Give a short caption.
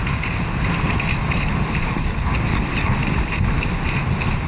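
Wind buffeting the GoPro's microphone over the rush and spray of water under a kiteboard planing across choppy water.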